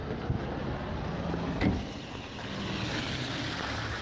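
A vehicle engine running steadily, under a rushing hiss that grows louder about two and a half seconds in.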